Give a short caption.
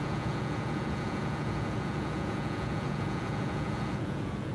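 Caterpillar generator set engine running steadily off-load at about 1500 rpm.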